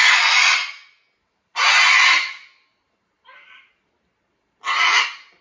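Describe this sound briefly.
Macaw calling: five loud squawks with short gaps between them.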